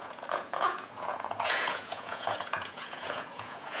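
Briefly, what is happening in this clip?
A cardboard ammunition box being opened by hand and its tray of 20 .308 Winchester cartridges slid out: rustling and scraping of the cardboard with light clicks and clinks of the metal-cased cartridges in their tray. The handling comes as an irregular string of short sounds.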